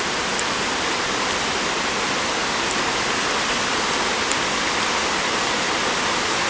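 Floodwater from an overflowing river rushing down a road, a steady even rushing noise.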